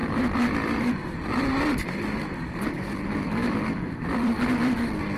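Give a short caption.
Off-road racing engine heard onboard, running hard and rising and falling in pitch over and over as the throttle opens and closes and it shifts gears, with rough wind and track noise over it.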